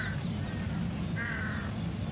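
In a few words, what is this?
crow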